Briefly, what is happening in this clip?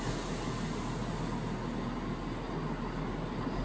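Diesel multiple-unit trains at a station platform: a loud, steady engine drone from the unit standing alongside.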